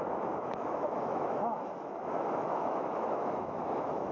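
Whitewater rapids rushing steadily and splashing against an inflatable raft, with one sharp click about half a second in.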